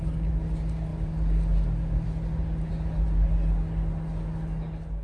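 A motor running steadily, a constant low hum over a deep, uneven rumble.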